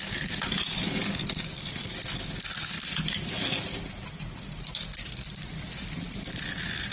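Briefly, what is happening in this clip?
Snap-off utility knife blade scraping and cutting into a bar of soap, a steady crisp crackling as shavings and small cubes crumble off.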